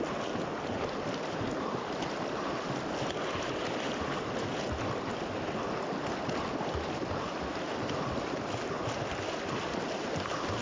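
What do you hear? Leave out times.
Fast, churning whitewater rushing and splashing right at a water-level microphone, a steady, loud wash of noise with no pause.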